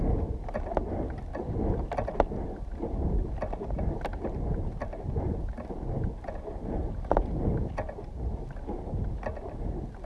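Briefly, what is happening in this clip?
Wind buffeting a body-mounted microphone: a low, gusty rumble with frequent small irregular knocks.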